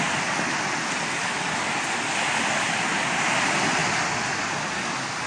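Small waves breaking and washing up on a sandy shore: a steady surf hiss that swells a little around the middle.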